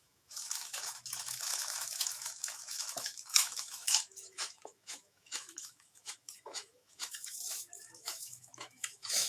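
A person eating raw beef close to the microphone: wet chewing and mouth smacks, with a longer hissing stretch from about a half to three seconds in, then a run of short sharp clicks.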